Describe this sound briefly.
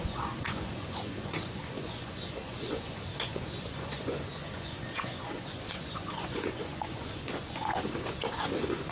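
Fried fish crackers being bitten and chewed.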